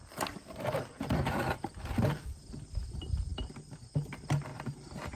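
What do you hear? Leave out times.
Metal clunks and clicks of a small cast-iron drill press vise being handled and its jaw adjusted.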